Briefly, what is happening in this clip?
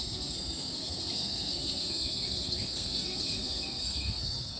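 LNER Class 801 Azuma electric train running in along the platform and slowing to a stop.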